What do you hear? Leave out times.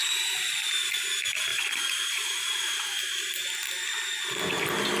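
Hands washing dried Chinese yam slices and red dates in a stainless steel basin of water: sloshing and swishing, broken by sharp clicks of the pieces and fingers against the metal.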